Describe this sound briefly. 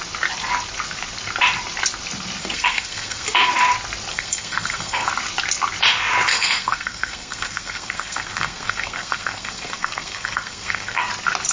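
Battered pork chops shallow-frying in oil over a low flame: a steady crackling sizzle with occasional louder pops and clicks.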